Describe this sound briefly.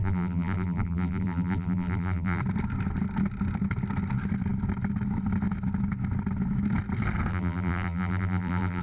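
DN iceboat sailing: its steel runners rumble over the ice in a loud, steady low roar.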